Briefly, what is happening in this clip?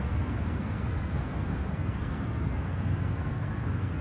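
Steady rumble and hiss of road traffic, even throughout with no distinct events.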